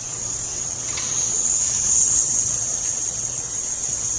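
Steady background noise: an even, high-pitched hiss with a faint low hum underneath, and no distinct events.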